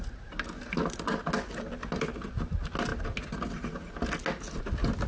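Scattered sharp plastic clicks and taps as a bulb socket on its wiring harness is handled and pushed against the back of a plastic tail light housing, the loudest pair of clicks about one and a half seconds in.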